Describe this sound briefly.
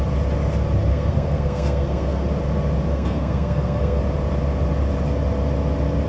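Inside a moving New Flyer Xcelsior XD60 articulated diesel bus: a steady low engine and road rumble, with a drivetrain whine that slowly rises and falls in pitch as the bus speeds up and slows in traffic.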